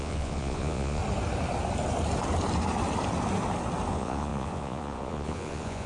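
Street traffic: a vehicle passes, its noise swelling one and a half to two and a half seconds in and then fading, over steady street noise.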